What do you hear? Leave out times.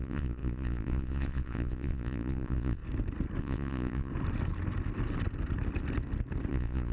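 ATV (quad bike) engine running steadily while driving, heard from a camera mounted on its front rack, with frequent small knocks and rattles from the rough gravel track.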